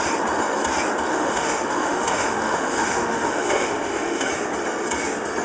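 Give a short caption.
Small single-cylinder vertical bottle-frame stationary steam engine (3-inch bore, 4-inch stroke) running.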